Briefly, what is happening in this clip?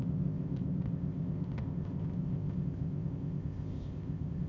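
Car driving on town roads, heard from inside the cabin: a steady low rumble of engine and road noise.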